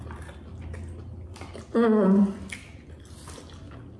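Soft wet squishing and small clicks of hands picking through a sauced seafood boil of lobster, shrimp and potatoes in a glass dish, with chewing. About two seconds in, a short voiced sound from a woman, half a second long, is the loudest thing.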